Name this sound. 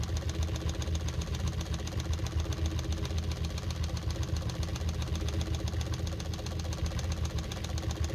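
sewing machine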